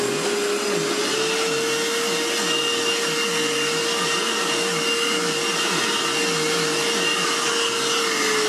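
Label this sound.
vacuum cleaner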